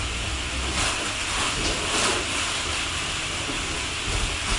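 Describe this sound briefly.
Large cardboard box being handled on a wooden floor.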